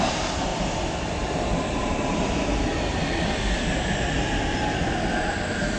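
Oslo Metro train pulling into the station past the listener: a steady rumble of wheels on rail with a faint electric whine that slides in pitch.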